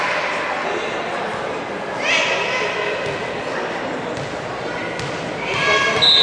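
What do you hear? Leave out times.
Volleyball being played in an echoing sports hall: high girls' voices calling and shouting throughout, with sharp thuds of the ball being struck or hitting the floor a few times.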